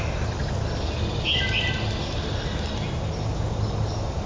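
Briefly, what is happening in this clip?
Several wild birds calling in woodland.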